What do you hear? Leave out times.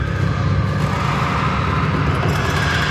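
A steady low rumble under a hiss, like distant engine or traffic noise.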